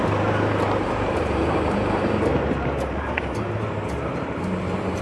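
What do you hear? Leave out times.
A vehicle engine running under way, with a steady rush of road and wind noise.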